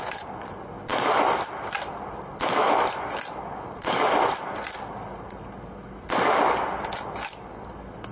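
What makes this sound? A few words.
rifle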